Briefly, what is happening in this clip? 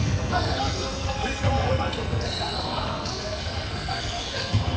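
Basketball game play on an indoor hardwood court: the ball bouncing repeatedly and short high squeaks of sneakers, echoing in a large gym.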